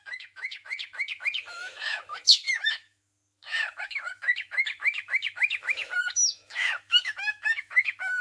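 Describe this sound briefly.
Cockatiel chattering in long runs of quick, high chirps and warbles, broken by short pauses.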